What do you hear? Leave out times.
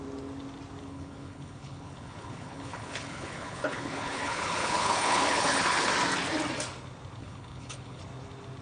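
Small tracked robot platform driving, its drive motors running with a low hum that shifts in pitch, with scattered clicks and two longer surges of rushing noise.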